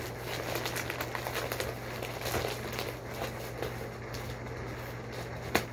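Scissors cutting open a plastic courier pouch, the plastic crinkling and rustling with many small crackles, and one sharper click near the end.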